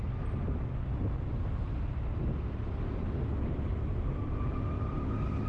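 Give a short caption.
Wind buffeting the microphone while riding, mixed with city traffic noise.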